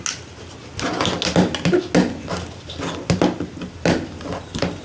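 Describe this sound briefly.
Handling noise of a small plastic mini hot air gun and its rubber power cord on a cutting mat.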